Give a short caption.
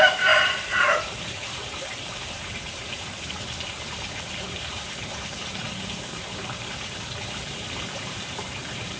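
Steady trickle of running water.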